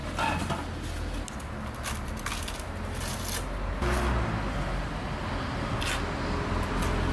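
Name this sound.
traffic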